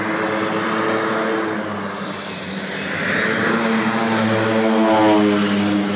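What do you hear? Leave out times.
De Havilland Canada DHC-6 Twin Otter's twin PT6 turboprops at full takeoff power, a steady propeller drone building as the plane runs down the dock toward the camera.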